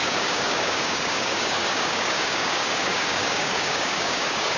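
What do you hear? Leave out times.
Steady rush of wind over the onboard microphone of an open-wheel race car at speed, with no clear engine note above it.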